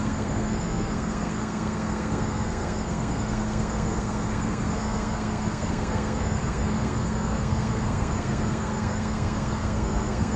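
Steady night ambience: a continuous, finely pulsing high trill of crickets over a constant low hum and hiss.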